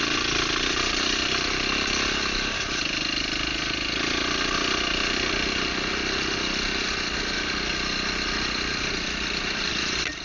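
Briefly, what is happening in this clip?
Dirt bike engine running while riding a rocky dirt trail, its note wavering up and down with the throttle.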